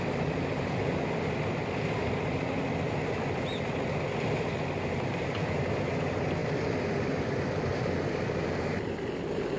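Hyundai crawler excavator's diesel engine running steadily as the machine digs soil with its bucket. The sound turns duller about nine seconds in.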